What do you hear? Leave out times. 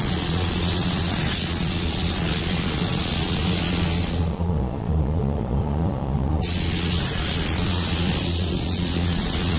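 Gravity-feed automotive paint spray gun hissing as it lays a light-to-medium coat of single-stage urethane black on a car hood.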